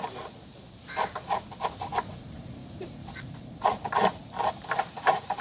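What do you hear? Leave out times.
Coconut being scraped by hand on a coconut scraper.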